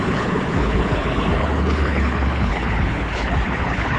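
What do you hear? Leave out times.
Steady low rumble of road traffic.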